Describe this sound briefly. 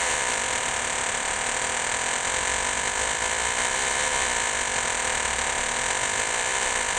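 Homemade metal detector's audio output: a steady buzzing tone whose pitch wavers slightly a couple of times as a ring is moved near the search coil. The response to this ring is weak and hard to hear.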